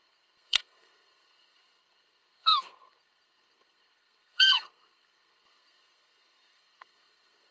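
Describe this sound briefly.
Roe deer caller imitating a doe's fiep.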